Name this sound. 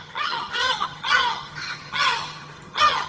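bird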